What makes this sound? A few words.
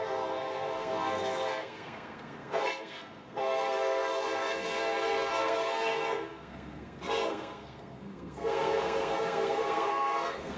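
train horn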